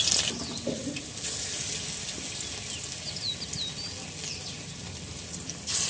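Banana-blossom pakoras deep-frying in hot oil in a wok, a steady sizzle. It is loudest in the first half-second, eases off, then swells again near the end as more batter goes into the oil.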